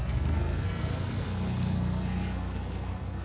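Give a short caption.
Wind buffeting the microphone.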